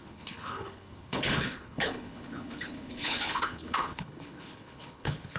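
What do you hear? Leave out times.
Kitchen clatter: dishes, a steel pot and utensils clinking and knocking in irregular separate strokes.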